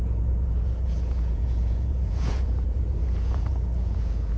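Steady low rumble of a fishing boat's engine running, with a brief rustle about two and a half seconds in.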